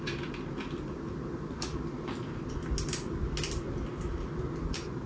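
Small, irregular clicks and taps of an Allen key, a small screw and the grip parts as a screw is fitted and turned into a pistol-grip mount, over a steady low background hum.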